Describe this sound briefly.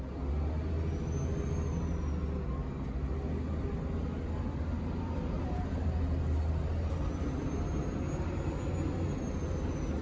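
Mercedes-Benz O405NH bus heard from inside the cabin, its horizontal six-cylinder turbo-diesel idling.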